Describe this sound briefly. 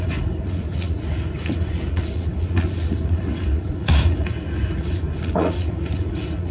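Dough being kneaded by hand, quiet.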